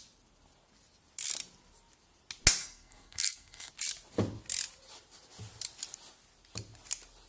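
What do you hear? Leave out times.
Metal clicking, tapping and scraping as a jaw-type bearing puller is handled and its threaded screw turned by hand on a small motor armature. The clicks are sharp and irregular, coming in quick clusters.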